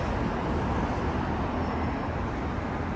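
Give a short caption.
Steady urban road traffic noise, cars passing on the street, without sharp events.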